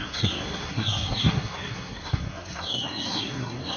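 Chickens clucking and chirping, with many short falling chirps scattered throughout, over low dull thumps.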